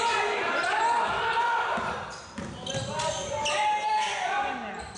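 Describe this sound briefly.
Basketball game sounds in a gym: the ball bouncing on the hardwood court and players' voices calling out, echoing in the large hall.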